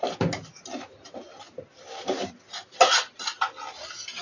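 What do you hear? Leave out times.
Metal spoon stirring and scraping dry semolina and flour around a plastic bowl: a run of short, irregular scrapes.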